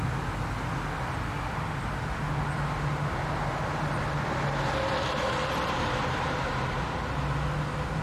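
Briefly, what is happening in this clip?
A car driving along a road: steady low rumble of engine and tyre noise.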